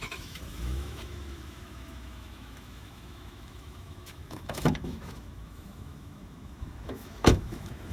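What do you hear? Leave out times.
Doors of a 2003 Toyota 4Runner being handled.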